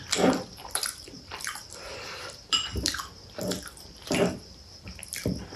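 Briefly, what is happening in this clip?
Close-miked eating of 2x spicy Korean ramen noodles: several long slurps of noodles, with wet chewing and mouth clicks in between.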